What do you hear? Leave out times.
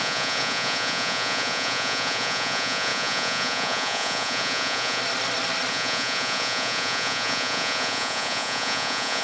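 South Bend metal lathe running.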